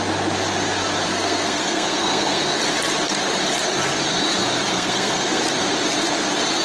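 Mountain stream running over rocks: a steady rushing of water, with a few faint clicks about two and a half to three and a half seconds in.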